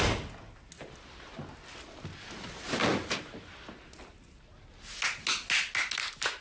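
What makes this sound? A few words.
clapping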